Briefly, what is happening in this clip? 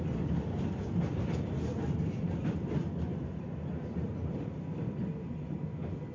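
Tatra T3E tram running along the track, heard from on board: a steady rail rumble with occasional clicks.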